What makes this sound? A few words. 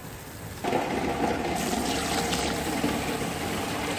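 pouring water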